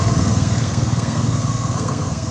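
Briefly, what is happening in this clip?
A motor vehicle passes by.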